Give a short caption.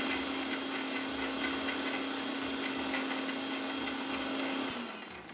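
Electric mixer grinder with a stainless steel jar grinding ginger, garlic, curry leaves and spices, running loud and steady.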